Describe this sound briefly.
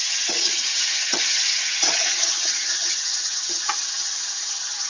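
Small whole potatoes sizzling in hot oil and spice paste in an aluminium pan.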